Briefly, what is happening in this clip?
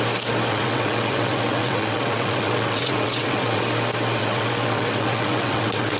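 Plastic rice paddle dabbing and pressing sticky cooked rice onto a sheet of roasted seaweed on a wooden board: soft, wet squishes and light taps at irregular intervals.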